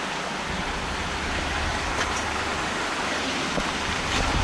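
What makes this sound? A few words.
garbage truck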